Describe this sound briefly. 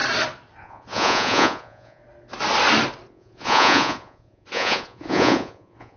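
Notched trowel scraping cement tile adhesive across the back of a ceramic wall tile.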